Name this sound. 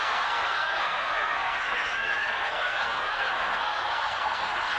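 crowd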